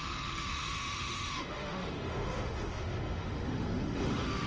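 Small FPV drone's brushless motors whining: steady pitch at first, a sudden drop in pitch about one and a half seconds in as the throttle is cut, wavering while the drone dives, then climbing again near the end as the throttle comes back. Wind rumbles on the onboard camera's microphone under the whine.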